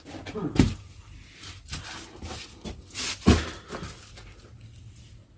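Knocks and clatter of tools and parts during gearbox-removal work on a car. There are a few separate knocks, the loudest about three and a half seconds in, with quieter handling noise between them.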